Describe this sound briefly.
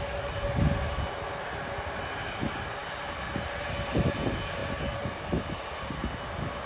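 Jet airliner engines at takeoff power: a steady noise with a faint steady whine, and wind buffeting the microphone in low gusts throughout.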